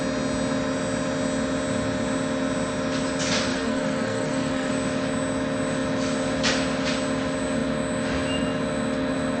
oscillating high-pitched sound of a electric generator that sends interferential current into treated area on patients body. also hum of its cooling fan and conversation of medical staff.